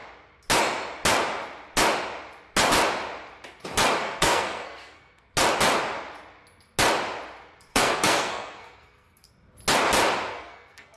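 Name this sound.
gunshot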